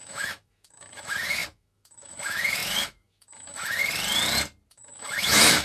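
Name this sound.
starter motor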